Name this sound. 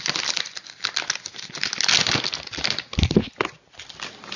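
treat bag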